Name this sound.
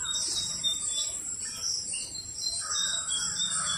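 crow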